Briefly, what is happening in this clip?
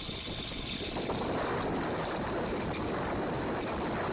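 Small gas engine of a motorized bicycle running steadily while riding, mixed with heavy wind rush on the microphone.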